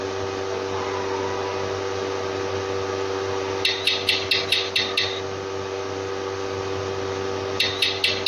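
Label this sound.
gecko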